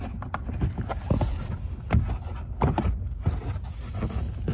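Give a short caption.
Plastic A-pillar trim panel being worked back into place against the dashboard. Plastic rubs and scrapes throughout, with a scattered series of sharp clicks and knocks.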